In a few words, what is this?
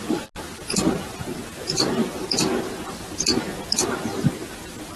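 clicks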